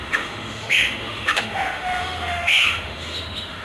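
Red-whiskered bulbul chirping from its cage: two short, high calls, about a second in and again near three seconds, with a couple of faint clicks between them.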